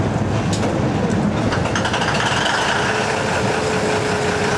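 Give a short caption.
Small diesel shunting locomotive's engine running steadily, heard close up from the locomotive.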